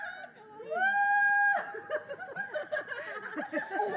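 A high voice calls a long 'wheee' that rises and is then held for nearly a second, followed by quick short vocal sounds like giggling and cooing.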